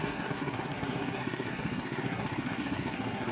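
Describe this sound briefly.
MechMaxx SM-26 portable band sawmill running steadily at full throttle as its blade makes a slow cut through a log.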